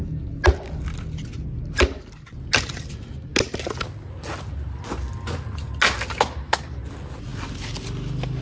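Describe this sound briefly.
Hatchet chopping and splitting firewood into kindling: a long series of sharp, irregularly spaced wooden chops and cracks.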